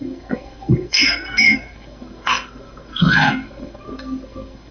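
A few brief, separate noises at a table: short scuffing sounds, a sharp click about halfway through as a drinking glass is set down on the tabletop, then another short scuff.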